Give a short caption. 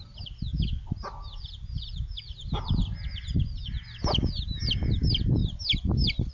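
Domestic chicks peeping.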